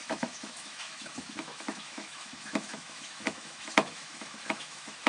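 Irregular sharp knocks and clicks, about two a second, from the black plastic cover panel of a washing machine being handled and fitted back onto the machine body; the loudest come near the end.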